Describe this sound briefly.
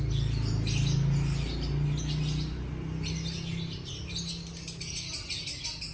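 Lovebird giving the long, rapid chattering call known as ngekek.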